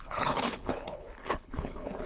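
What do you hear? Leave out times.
Biting and chewing of a cookie-and-ice-cream sandwich, close to the microphone: a quick run of mouth and chewing sounds.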